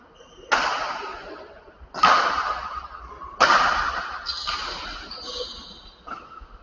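Badminton rally: rackets smacking a shuttlecock back and forth, a sharp hit about every second or so, each ringing on in the echo of a large hall. The later hits are lighter.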